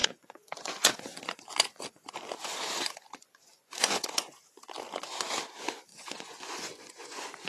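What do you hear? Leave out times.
Irregular handling noise from a cardboard-and-tape mock-up door and its doorknob and deadbolt: rustling and scraping of cardboard and tape, broken by many sharp clicks and knocks.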